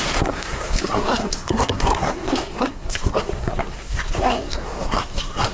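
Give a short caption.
Shaved ice being bitten and chewed close to the microphone: a dense, continuous crunching and crackling of many small bites, with a metal spoon scraping ice in a plastic tub now and then.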